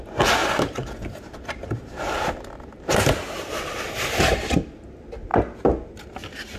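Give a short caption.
Cardboard window box of a diecast model car being handled and opened by hand.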